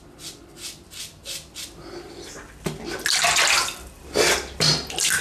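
Blackland Osprey adjustable safety razor scraping through lathered stubble in short, faint strokes on an against-the-grain pass, then several louder bursts of splashing water from about two and a half seconds in.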